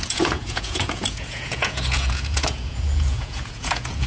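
Scattered light metallic clicks and clinks of a transmission dual linear solenoid valve being pried and worked loose from its mounting on the transmission. A low rumble runs under the second half.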